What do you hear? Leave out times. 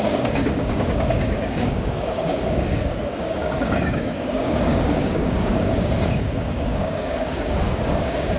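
A freight train of autorack cars rolling past at close range. The wheels on the rail make a loud, steady rumble with a constant tone running through it and scattered clicks and clanks.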